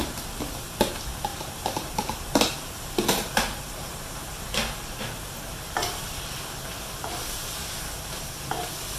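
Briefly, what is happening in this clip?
Wooden spatula stirring in a nonstick wok of saucy beef, kimchi and tofu, knocking against the pan over a steady sizzle.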